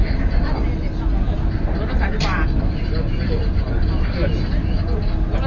Jing'an District, Shanghai - Line 2(Shanghai Metro)
from Jing'an Temple Station to People's Square Station, Binaural recording, Zoom H6+ Soundman OKM II
23 November, 16:21